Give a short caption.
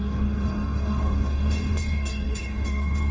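Double-stack container freight train rumbling past.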